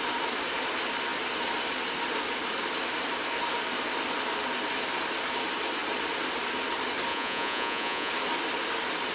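Steady machine hum and hiss with a faint steady tone, unchanging in level; a brief soft scuff near the end.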